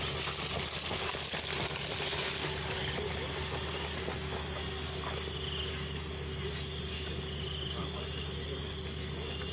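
Night insects trilling steadily at one high pitch, over a low steady hum.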